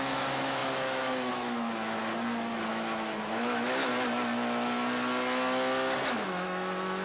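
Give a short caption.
Race car engine heard from inside the cockpit, held at high revs under full throttle, its pitch climbing slowly.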